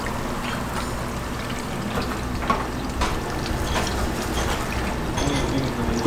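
Kitchen work sounds: a steady hiss with scattered light clicks and clatter.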